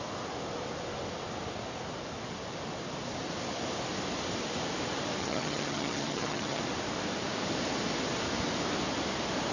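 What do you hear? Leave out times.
Steady rushing noise of a river running high in flood, mixed with wind through the bankside reeds and trees.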